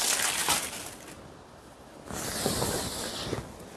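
Silk saree fabric rustling as it is handled and spread out, in two bouts: one at the start and another a little past halfway.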